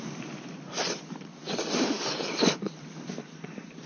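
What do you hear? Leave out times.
A person slurping udon noodles.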